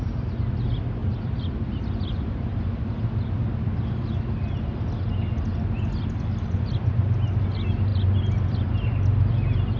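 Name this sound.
freight train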